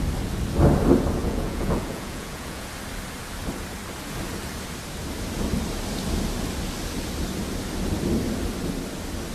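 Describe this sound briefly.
Thunderstorm.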